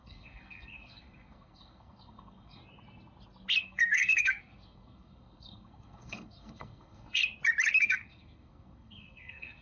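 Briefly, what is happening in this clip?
White-eared bulbul singing.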